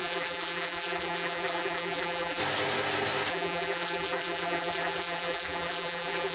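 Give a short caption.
MIG welding arc laying a bead on 3 mm steel angle iron: a continuous, even crackle with a steady hum beneath it. The crackle is the sound wanted when wire speed and voltage are set right with enough shielding gas.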